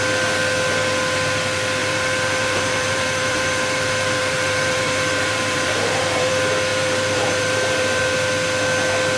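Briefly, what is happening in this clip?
Vacuum cleaner running steadily: a constant rush of air with an even motor whine made of several steady tones.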